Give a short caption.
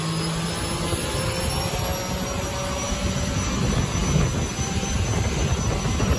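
A small jet boat's supercharged Rotax 300-horsepower engine runs at speed with the rush of its jet and spray.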